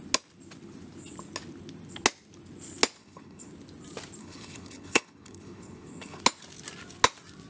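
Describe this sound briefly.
Heavy cleaver blows chopping through cow leg bone and meat on a round wooden chopping board.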